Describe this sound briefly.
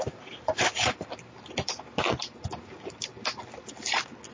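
Trading-card box being opened and its packs pulled out and handled: irregular crinkling, tearing and tapping of cardboard and pack wrappers.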